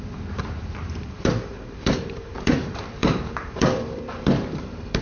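Hammer tapping on steel at the excavator's quick-coupler pin joint, working a thick shim into the gap. There are seven even strikes about every 0.6 s, each with a short metallic ring.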